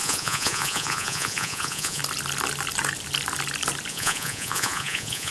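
Coffee pouring and splashing into a mug in a steady stream, with a low hum pulsing a few times a second underneath.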